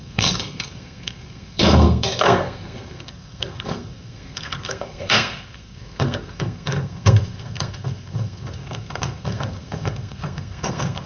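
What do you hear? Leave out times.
Hand tools and small electrical parts handled on a workbench: wire strippers clicking and snipping, a receptacle and tools knocked and set down. Irregular sharp clicks and knocks throughout, with a handful of louder clunks.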